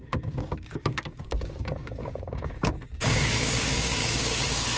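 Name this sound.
electric ratchet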